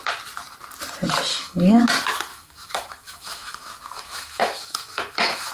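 Thin plastic cup strips crinkling and clicking as hands weave stretchy sock-loop bands through them, in short irregular crackles. A short murmur of a voice comes about one and a half seconds in.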